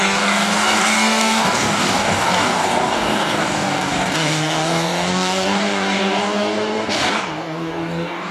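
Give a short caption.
Mitsubishi Lancer Evolution X rally car's turbocharged four-cylinder engine under hard load through tight bends, the revs climbing and falling with each gear change and corner.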